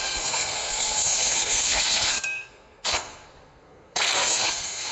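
Compressed-air blow gun blasting air into an automatic-transmission clutch drum and piston, blowing out the oil and dirt left behind the seals. A long hiss of air cuts off about two and a half seconds in, a short puff follows half a second later, then another blast starts about four seconds in.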